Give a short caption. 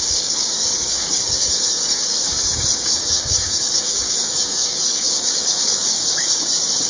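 Steady, high-pitched drone of an insect chorus with a fine rapid pulse, running without a break.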